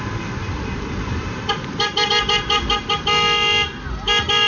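Car horn honking: a string of quick short toots starting a little under two seconds in, then a longer blast, then two more short toots near the end, over the noise of cars passing on a wet road.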